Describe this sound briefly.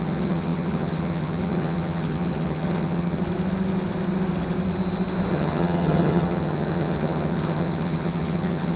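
DJI F550 hexacopter's motors and propellers running steadily, heard from a camera mounted on the airframe.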